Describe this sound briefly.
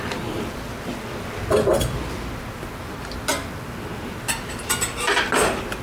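Light clicks and knocks of kitchen handling: a metal whisk tapping in a saucepan and a plastic cream bottle being handled.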